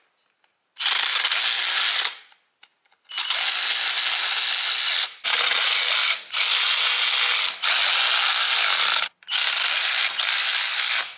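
Cordless power tool with an 8 mm socket running in seven bursts of about one to two seconds each, loosening the bolts that hold the stock air box.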